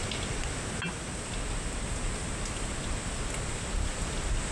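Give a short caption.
Steady rain falling on a camping tarp, with low wind rumble on the microphone. A few sharp clicks and clinks of chopsticks against metal dishes come through.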